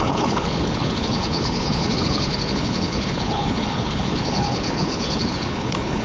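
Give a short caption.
White-tailed eagle arriving on the nest.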